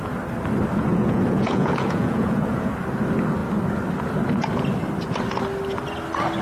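Steady low outdoor rumble with a few sharp, irregularly spaced taps of a tennis ball being bounced on a hard court before a serve.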